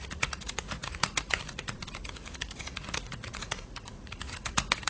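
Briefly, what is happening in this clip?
Typing on a Keychron K3 low-profile mechanical keyboard with brown switches.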